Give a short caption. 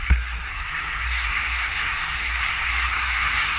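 Wind rushing over the microphone during a fast speedriding run on skis.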